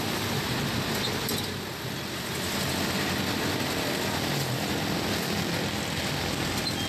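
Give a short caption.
Engine and road noise heard from inside a moving vehicle, steady.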